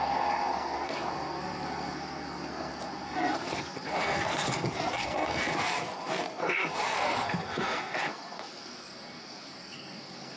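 River water sloshing and splashing as a large channel catfish is hauled in a landing net out of the water and into a kayak. A steady wash of water comes first, then a busy run of sharp splashes and knocks as the net and fish come aboard, dying away near the end.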